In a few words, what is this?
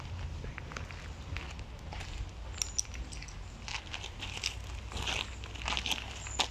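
footsteps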